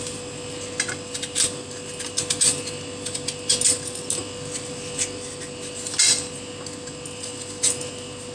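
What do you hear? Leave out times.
A large kitchen knife peeling the hard rind off a piece of butternut squash over a china plate: irregular small clicks and scrapes.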